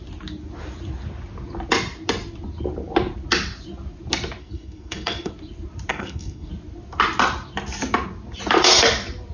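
Someone drinking water: a string of small clicks and knocks from handling the drinking vessel and swallowing, about ten over several seconds, with the loudest near the end.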